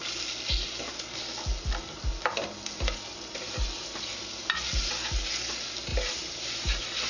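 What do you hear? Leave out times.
Sliced onion sizzling in hot leftover frying grease and drippings in a saucepan as it is stirred, with many small knocks against the pan.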